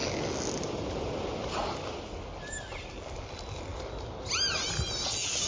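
Dolphins vocalising underwater over a steady hiss of water noise: a few short whistles at first, then about two-thirds of the way in a rapid run of arching, repeated whistles followed by a buzzy burst of pulses.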